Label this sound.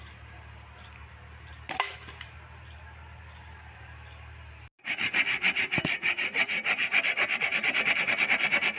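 hand saw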